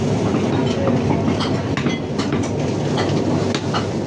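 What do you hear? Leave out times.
Butcher's cleaver chopping beef on a wooden log chopping block.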